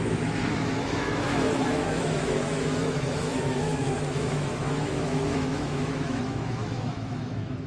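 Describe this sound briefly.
Race car engines running laps on a dirt oval.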